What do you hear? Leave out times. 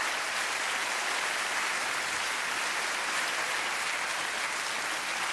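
Theatre audience applauding steadily.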